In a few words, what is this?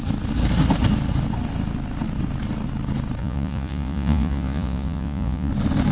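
car engine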